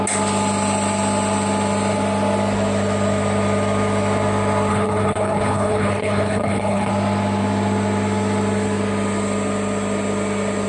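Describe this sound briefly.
Steady electrical mains hum with a faint higher whine from a running orbital TIG welding set.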